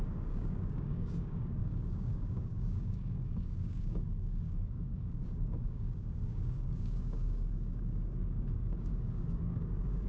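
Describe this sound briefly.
Seat Ibiza 1.0 TSI three-cylinder turbo petrol engine and tyres heard while driving.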